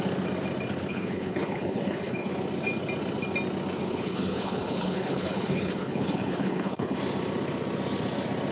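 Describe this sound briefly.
A compact tractor's engine runs steadily at a constant pitch while it pulls a bulb-planting implement through the turf.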